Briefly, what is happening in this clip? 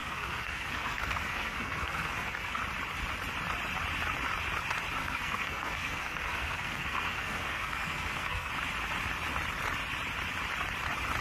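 Steady rushing hiss with a low rumble underneath, from a car driving through a thunderstorm.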